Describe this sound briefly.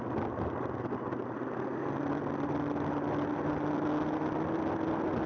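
Modified McCulloch MC49 single-cylinder two-stroke kart engine running hard at racing speed.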